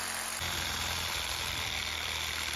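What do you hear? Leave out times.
Cordless reciprocating saw running steadily with its blade inside the bronze shaft log, sawing a lengthwise slit in the old cutlass bearing.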